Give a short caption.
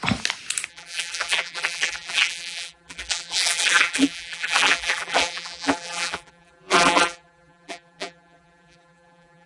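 Soap wrappers being torn open and crinkled by hand, in irregular bursts.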